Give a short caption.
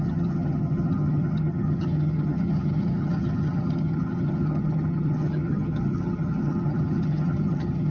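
A steady, loud machine hum holding many even tones, unchanging throughout, with a few light clicks of metal tongs against the grill grate.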